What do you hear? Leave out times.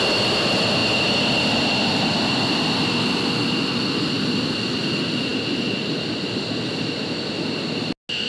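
F-15C Eagle's twin turbofan jet engines running at taxi power as the fighter rolls past: a steady high-pitched whine at two pitches over a broad rush.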